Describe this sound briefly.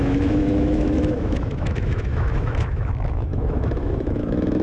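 Dirt bike engine running hard, its pitch rising and falling as the rider works the throttle and shifts gears.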